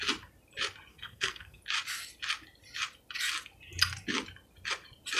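A person chewing a mouthful of coleslaw, a steady run of chews about two a second.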